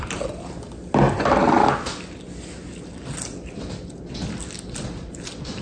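Clear red slime being taken out of its plastic tub and squished in the hands, giving small sticky clicks and crackles, with a louder burst of handling noise about a second in.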